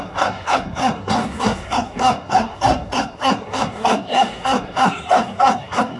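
A man's wheezing, see-sawing laughter: short gasping pulses, about four a second, with no pause for breath, cut off abruptly near the end.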